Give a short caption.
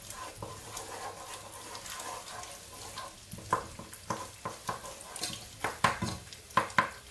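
Onion and tomato paste frying in oil in a pot with a soft steady sizzle, while a wooden spoon stirs and taps against the pot.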